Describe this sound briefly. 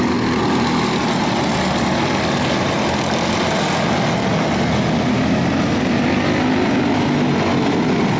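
Several quarter midget race cars with Briggs & Stratton Animal single-cylinder engines running flat out around a dirt oval: a steady, overlapping buzz of small engines whose pitch rises and falls as the cars pass.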